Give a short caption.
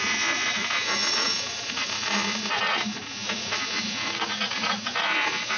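AC TIG welding arc on 6061 aluminium buzzing steadily as a filler pass is laid into a hole.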